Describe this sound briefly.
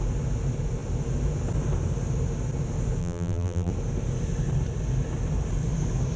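Steady rush of air over an engineless Duo Discus glider, heard from inside the cockpit during a descending approach at about 65 mph.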